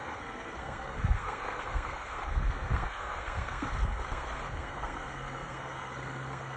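Water sloshing and gurgling as a clear plastic aquarium tank is tipped and shaken in the shallows of a pond to push a fish out, over a steady hiss of water. A run of low thumps comes in the first half.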